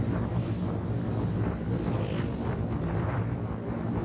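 Motorcycle engine running steadily while riding along a road at cruising speed, with road noise.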